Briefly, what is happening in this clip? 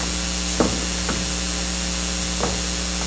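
Steady electrical hum and hiss from a church sound system, the sign of a sound-system malfunction. A few scattered soft knocks of equipment handling come through.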